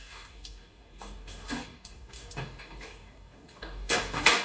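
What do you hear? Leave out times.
Cumin seeds crackling and popping in hot oil in a wok: irregular sharp pops.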